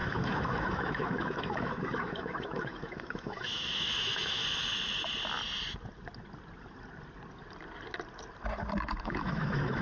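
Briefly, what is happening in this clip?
Scuba diver breathing through a regulator, heard underwater.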